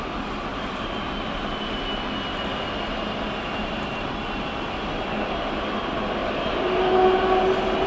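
Business jet's turbofan engines running at taxi power as it turns on a snowy apron: a steady rumble with a thin whine. The engine tone grows louder and stronger about six and a half seconds in.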